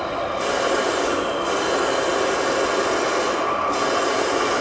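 Steady, loud engine-running sound from a 1/16 metal Leopard 2A6 RC tank's onboard sound unit and speaker, while its turret traverses.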